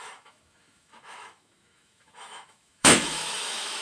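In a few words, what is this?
balloon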